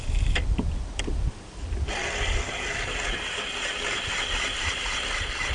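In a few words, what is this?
fishing reel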